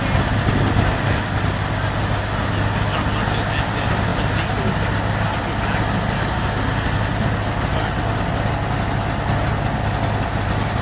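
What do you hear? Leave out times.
Steady running of threshing machinery: a small belt-driven thresher, with tractor engines idling alongside.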